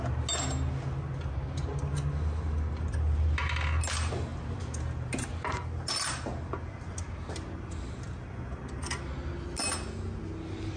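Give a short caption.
Scattered metallic clinks and knocks of hand tools and metal parts being handled, in clusters, over a steady low hum.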